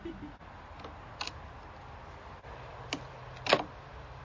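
Wooden pallet being taken apart by hand: a few sharp wooden knocks as slats are pried and pulled off, the loudest about three and a half seconds in.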